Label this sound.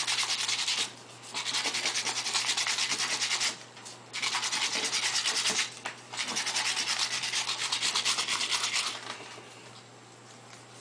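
sandpaper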